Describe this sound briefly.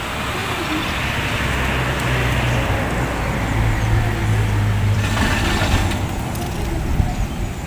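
A motor vehicle passing by.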